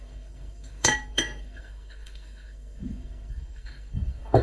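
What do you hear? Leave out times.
Metal spoon clinking and scraping against a ceramic bowl while eating soaked cereal with kefir: several sharp, ringing clinks in small clusters.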